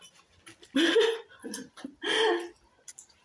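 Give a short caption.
Small crackly snacking sounds, light crunches and plastic-bag rustling, as a snack is eaten by hand.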